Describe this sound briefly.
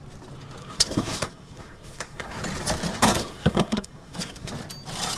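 Loose bits of scrap steel clinking and clattering in a plastic tote as gloved hands rummage through it, in irregular knocks throughout, with a steady low hum underneath.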